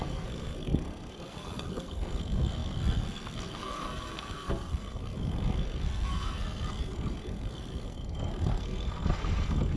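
Wind buffeting the microphone over water rushing and slapping along a fishing kayak's hull, uneven and gusty. The kayak is being towed backwards by a hooked tuna.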